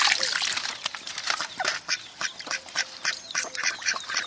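Ducks quacking in many short, sharp calls, a few a second. Water splashes in a steel bowl as fish pieces are washed, dying away in the first second.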